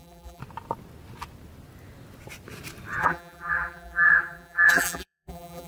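A crow cawing four times in quick succession, about two calls a second, starting about three seconds in; a few faint ticks come before it.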